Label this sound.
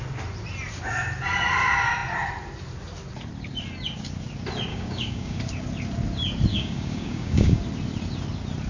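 rooster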